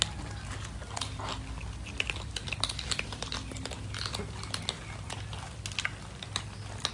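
A group of cats crunching dry kibble: a dense, irregular patter of small crunches and bites, over a steady low hum.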